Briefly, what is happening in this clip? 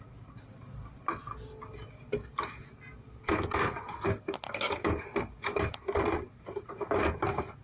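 Top cover of a Prestige induction cooktop being lowered and fitted onto its base.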